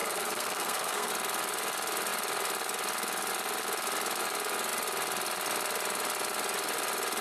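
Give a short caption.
British Seagull single-cylinder two-stroke outboard motor running steadily in a test tub of water.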